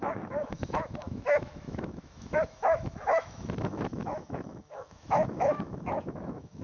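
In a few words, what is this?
dog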